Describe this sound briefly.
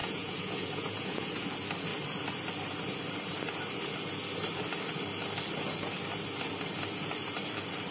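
Electric tabletop stone wet grinder running steadily, its revolving steel drum and stone rollers grinding soaked grain into a coarse batter.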